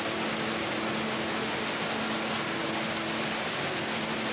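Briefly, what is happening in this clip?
Steady, loud rush of the Rain Vortex, a tall indoor waterfall pouring from a glass dome's opening into a round pool below. Faint low held tones sit underneath at times.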